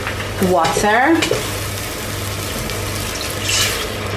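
Tomato and pepper sauce sizzling in a stainless steel pot while a wooden spoon stirs it. Near the end, water is poured in from a bowl, with a short hiss.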